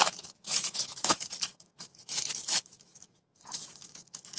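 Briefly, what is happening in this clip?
Clear plastic film rustling and crinkling in irregular bursts as it is handled, pulled and smoothed.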